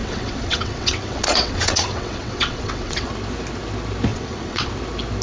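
Close-up eating sounds of someone eating seafood-boil crab legs: scattered small clicks and cracks of chewing and picking at the shells, with a short cluster of louder cracks a little over a second in.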